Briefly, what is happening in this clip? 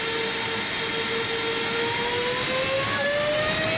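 General Electric GE90 turbofan on a Boeing 777 spooling up during engine start.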